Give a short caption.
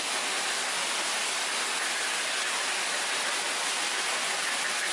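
Steady hiss of background noise.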